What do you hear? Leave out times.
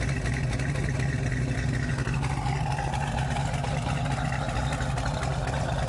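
Plymouth 'Cuda's V8 engine idling steadily through its exhaust.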